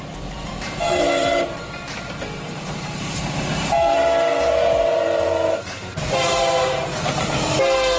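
Air horns of passing diesel freight locomotives: a short blast about a second in, then several longer blasts, the chord changing between some of them, over the low rumble of the moving train.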